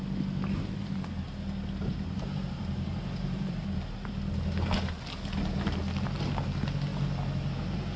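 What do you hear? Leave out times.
Land Rover Defender 90's engine running at low revs as it crawls up a rocky track, with a couple of sharp knocks as it works over the rocks.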